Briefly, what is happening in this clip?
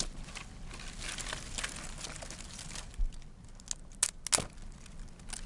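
Dry, thorny brushwood being broken and gathered by hand for firewood: twigs rustling and crackling.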